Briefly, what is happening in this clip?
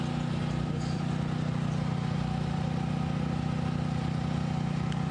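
An engine running steadily at idle close by, its note unchanging, with indistinct voices over it.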